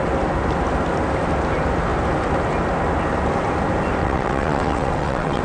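Steady low rumble of ship engines across the harbour, from a large crude oil tanker under way with its tug, with a faint hum that fades out early on.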